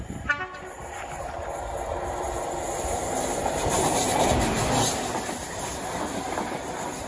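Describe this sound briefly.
Diesel-hauled train of coaches approaching and passing close by at speed.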